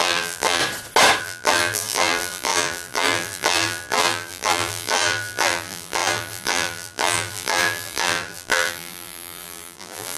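Repeated hammer blows on an oil seal puller hooked into a stuck oil seal in a Kohler K301 engine's crankcase, about two sharp knocks a second. The strikes stop about eight and a half seconds in. The hammer is needed because the seal is stuck more than usual.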